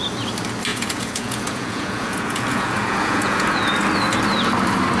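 Wiring cables being pushed and fed behind a motorcycle's wiring harness: light clicks and a rustle that grows louder toward the end. A few short bird chirps come in about four seconds in.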